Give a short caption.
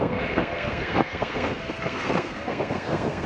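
Jet engines of an Airbus A321 airliner passing low overhead on approach with its landing gear down.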